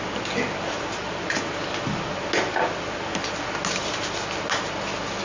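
About six short, sharp clicks and taps, spread unevenly over a few seconds, over a faint steady hum.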